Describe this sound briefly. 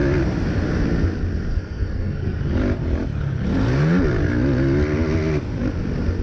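Race quad (ATV) engine heard from on board at racing speed, its pitch climbing and falling again and again as it accelerates down the straights and backs off for the turns.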